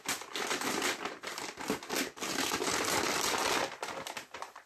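Red paper wrapping being crinkled and pulled open by hand, a continuous rustling crackle that is loudest a little past the middle and dies away near the end.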